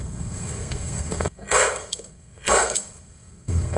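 Two sharp knocks about a second apart, from a copper boiler shell and its small brass bushings being handled.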